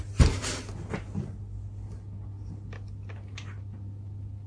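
Steady low electrical hum from the model railroad's mains transformer. A single sharp knock comes about half a second in, followed by a few light clicks.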